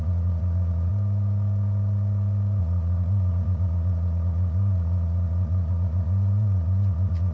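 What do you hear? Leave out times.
Electric motor of a bench-top Timken friction tester running steadily, turning the brass test roller with no load during its break-in; a constant low hum with a few higher steady tones above it.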